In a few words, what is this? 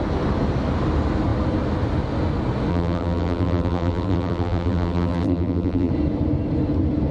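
car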